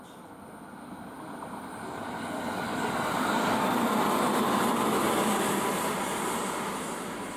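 Two-car local electric train passing on the Yosan Line: the rumble of its wheels on the rails and its running gear swells, is loudest about halfway through as it goes by, then fades as it runs off into the distance.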